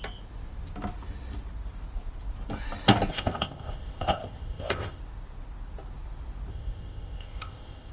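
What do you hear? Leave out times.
Scattered plastic clicks and knocks from hands handling a small portable generator and taking the cap off its top, over a steady low rumble.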